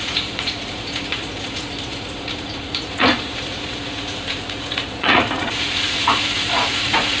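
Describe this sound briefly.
Chopped aromatics frying in oil in a nonstick pan, a steady sizzle as a spatula stirs and scrapes them. Scattered sharp knocks of spatula and pan.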